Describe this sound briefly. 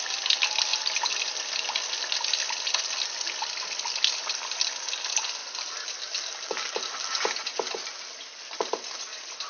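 Flour-coated tilapia fillets frying in hot oil: a dense sizzle with scattered sharp pops and clicks.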